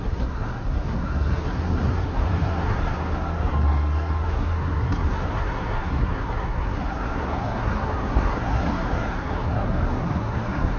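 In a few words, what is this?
car horn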